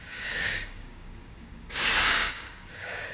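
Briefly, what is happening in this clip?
A woman breathing hard with effort while exercising.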